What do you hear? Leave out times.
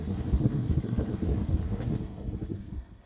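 Desk fans running, their airflow buffeting the microphone in a low, gusty rumble.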